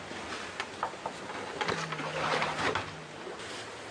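Clicks and knocks of hands and tools working on a racing yacht's keel-box cover plate, a handful of sharp taps between a half and two and a half seconds in, with a brief low hum about one and a half seconds in.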